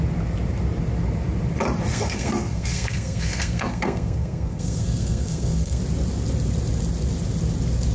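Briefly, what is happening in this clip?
Seafood sauce boiling hard in a steel frying pan over a gas flame, with a steady low rumble underneath.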